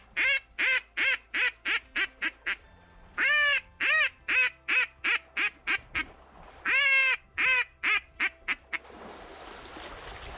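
Mallard duck call (Zink) blown in three descending runs of quacks, each opening with long loud quacks and quickening into short ones: the hen mallard's greeting call, used to pull passing mallards in to the decoys. The calling stops about eight and a half seconds in, leaving a steady hiss.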